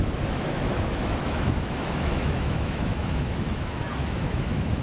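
Ocean surf breaking on a rocky shore, a steady rushing roar, with wind buffeting the microphone.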